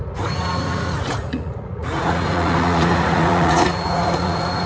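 Electric immersion (hand) blender running in a pot of soup, pureeing it: a steady motor whine that grows louder about two seconds in.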